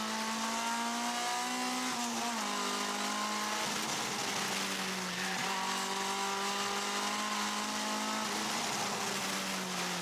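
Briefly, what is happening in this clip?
Honda CRX's B20 VTEC four-cylinder race engine running at high revs, heard from inside the cabin.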